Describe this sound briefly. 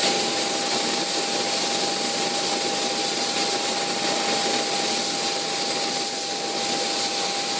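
Cabin noise inside a Bell 430 twin-turboshaft helicopter in flight: a loud, steady rush of engine and rotor noise with a constant whining tone held throughout.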